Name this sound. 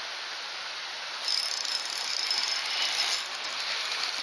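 fishing reel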